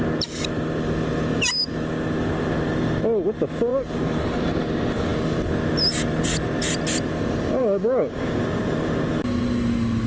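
Kawasaki ZX-6R 636 inline-four engine running at low road speed under wind noise, its pitch sliding down near the end as the bike slows. A few short high hisses come about five and a half to six and a half seconds in.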